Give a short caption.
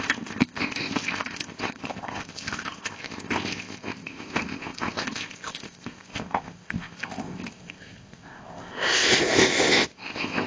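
Close-miked wet, sticky chewing of Jjapagetti black-bean-sauce noodles. Three loud noodle slurps break it.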